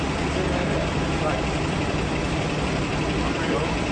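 Steady low engine hum of street traffic, like a vehicle idling close by, under a general city noise.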